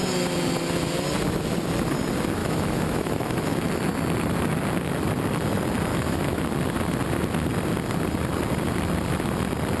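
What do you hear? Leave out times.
DJI Phantom quadcopter's four motors and propellers whirring steadily, heard loud and close through the GoPro mounted on the drone, with wind rushing over the microphone.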